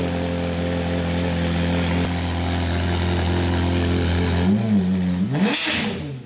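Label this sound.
car engine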